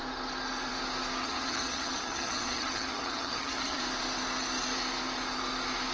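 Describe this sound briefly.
Bench grinder running with a steady motor hum while a high-speed steel plane iron is pressed against its coarse wheel, giving a continuous grinding hiss of steel on the stone.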